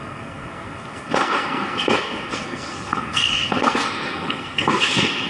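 Tennis ball struck by rackets and bouncing on an indoor hard court: a few sharp, irregularly spaced pops and thuds, the loudest about a second in, with a slight echo of the hall.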